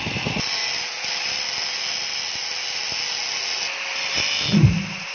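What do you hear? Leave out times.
Electric angle grinder with an abrasive cutting disc cutting a steel knife blank: a steady motor whine under the harsh hiss of the disc biting the metal.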